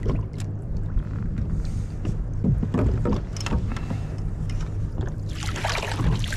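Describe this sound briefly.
Water sloshing and splashing around a kayak on the sea, with a few scattered knocks over a low steady rumble.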